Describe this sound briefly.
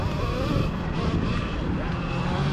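Off-road bike ride on a rough trail, heard from the rider's camera: a continuous rumble and rattle of riding over the ground, with wind on the microphone and a wavering mid-pitched tone.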